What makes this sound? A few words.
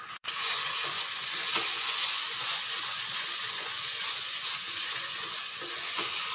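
frying food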